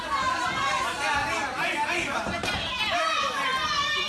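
Several voices shouting and talking over one another: a small crowd of spectators and cornermen calling out around a fight in a gym.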